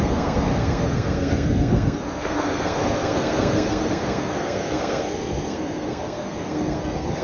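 Wind rushing and buffeting the microphone during a fast e-bike ride, with a faint steady hum underneath; the rush eases a little about two seconds in.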